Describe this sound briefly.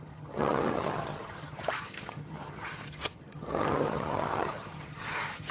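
Hands squeezing and kneading wet red dirt in a basin of muddy water.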